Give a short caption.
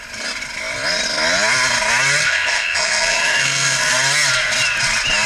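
Yamaha YZ125 two-stroke motocross engine being ridden hard.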